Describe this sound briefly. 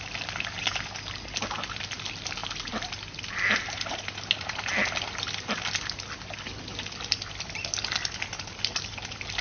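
Mute swans and mallards dabbling and pecking at feed on the water surface, a dense rapid clatter of bills and splashes, with a few short calls now and then.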